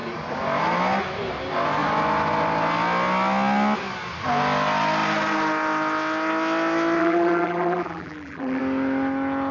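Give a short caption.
Hillclimb-prepared BMW E30 race car with a 3-litre engine at full throttle, revving up hard and changing up through the gears, each shift a sudden drop in pitch before it climbs again, over several passes.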